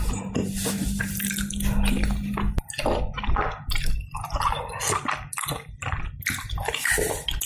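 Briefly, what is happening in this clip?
Close-miked chewing of fried cheese, with wet mouth clicks and smacks throughout.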